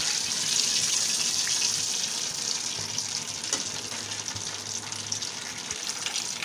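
Whole spices (cumin seeds, bay leaves, cinnamon sticks, black cardamom and black peppercorns) sizzling in hot ghee in a pan: a steady frying hiss that eases a little over the seconds.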